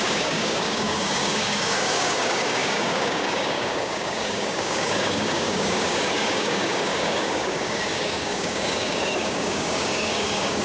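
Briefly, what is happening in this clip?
Freight cars of a mixed freight train rolling past at close range: a steady, loud rumble of steel wheels on rail with a clickety-clack over the rail joints.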